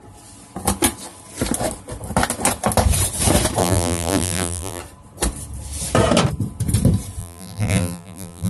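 Corrugated cardboard template being handled against a fibreglass boat hull: lifted, bent and shifted back into place, giving an irregular run of scrapes, rustles and knocks that starts about half a second in.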